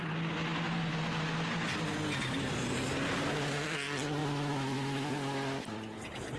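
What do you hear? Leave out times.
Škoda Fabia RS Rally2's turbocharged four-cylinder engine at full attack on gravel.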